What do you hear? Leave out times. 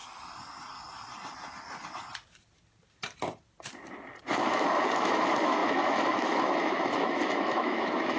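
Round paint-pouring spinner turntable set spinning with a sudden push, its bearing whirring steadily and slowly fading as it coasts. Before it starts, a short hiss and a couple of clicks.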